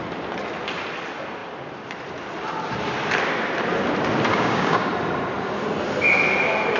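Ice hockey rink during play: skates scraping across the ice with sharp clacks of sticks and puck. Near the end a referee's whistle gives one short steady blast, the loudest sound here.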